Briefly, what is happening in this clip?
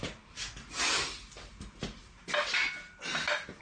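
Irregular metallic clanks and clinks, a few ringing briefly, as a turbocharger and its hardware are handled and held against the engine to be fitted.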